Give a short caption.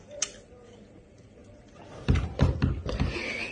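A few faint clicks.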